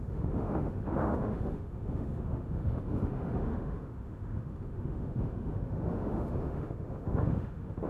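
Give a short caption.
Wind buffeting the microphone, with the faint whine of a Dynam Gee Bee RC plane's electric motor flying overhead.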